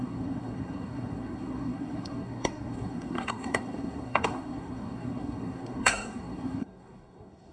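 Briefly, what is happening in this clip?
Kitchen food-prep sounds: soy sauce and seasonings poured into a glass bowl of shredded pork, with clinks of glass and the meat being worked by hand.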